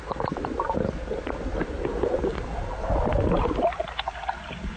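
Muffled water gurgling and sloshing heard through an underwater camera, over a steady low rumble, with scattered knocks and clicks. The gurgling swells for about a second near the middle and then eases.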